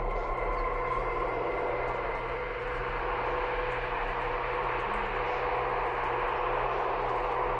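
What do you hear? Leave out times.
Steady machine drone and hiss with a constant whine and a low hum running under it, unchanging throughout.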